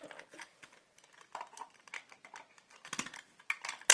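Hard plastic parts of an Inspector Gadget action figure clicking and clacking irregularly as they are handled and fitted back together, with one sharp, loud snap near the end.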